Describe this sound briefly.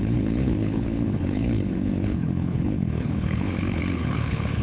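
Racing quad bike's engine running hard on a dirt track, heard onboard, its pitch rising and dropping again and again as the rider accelerates, shifts and brakes through the course.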